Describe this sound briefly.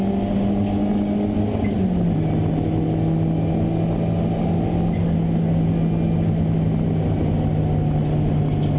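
Race car engine heard from inside the cabin, pulling under load with its pitch slowly climbing.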